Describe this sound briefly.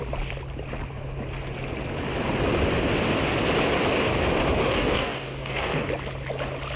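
Shallow surf washing in at the water's edge.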